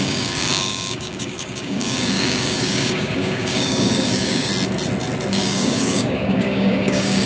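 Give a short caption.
Coil tattoo machine buzzing as it works ink into skin, running in spells with several brief stops.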